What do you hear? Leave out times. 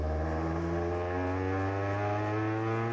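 Mazda MX-5's four-cylinder engine pulling hard, heard from inside the stripped race cabin, its pitch climbing as the revs rise.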